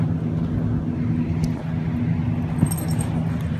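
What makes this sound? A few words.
dog collar tag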